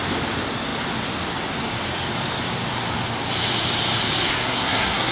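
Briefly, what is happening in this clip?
Garden hose spray nozzle shooting a long jet of water onto pavement, a steady hiss and spatter, on its far-reaching jet setting.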